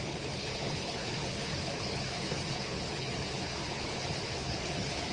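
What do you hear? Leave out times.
Heavy rain on a moving car, heard from inside the cabin: a steady rush of rain and road noise over the low hum of the engine.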